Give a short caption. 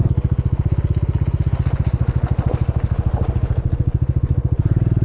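Bajaj Dominar 400's single-cylinder engine running at low revs while riding slowly over a rocky off-road track, with tyres crunching on loose stones.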